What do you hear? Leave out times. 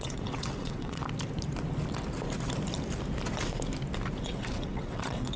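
Close-miked chewing and crunching of strawberry Pocky biscuit sticks.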